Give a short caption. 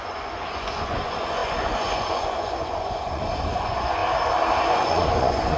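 Jet airliner's engines at takeoff thrust during the takeoff roll.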